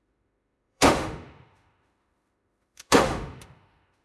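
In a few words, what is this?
pistol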